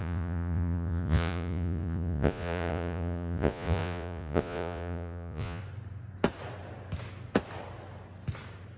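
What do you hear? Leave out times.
Aerial fireworks going off.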